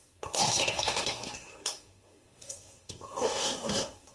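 Metal spoon stirring and scraping cooked rice in a stainless steel bowl: two spells of rustling scraping, with a couple of sharp clicks of the spoon against the bowl.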